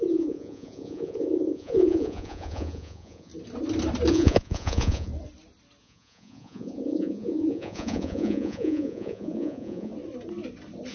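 Domestic pigeons cooing, many low overlapping calls. A loud burst of knocks and noise breaks in about four and a half seconds in, followed by a brief lull before the cooing resumes.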